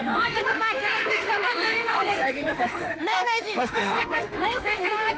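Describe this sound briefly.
Several women talking loudly over one another at once, an overlapping crowd of voices arguing over who won the race.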